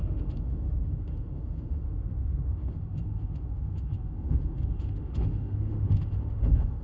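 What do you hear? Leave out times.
Small Hyundai car being driven along a narrow road, heard from inside the cabin: a steady low engine and road rumble.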